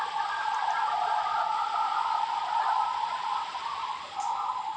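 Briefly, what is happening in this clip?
Playback of an overnight outdoor phone recording.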